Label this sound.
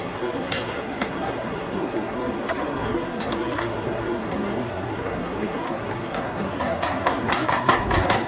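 nut and bolt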